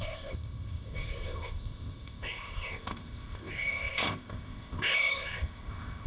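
Cat meowing five times, roughly once a second, each meow rising then falling in pitch; the last two are the loudest. A short sharp click lands during the fourth meow.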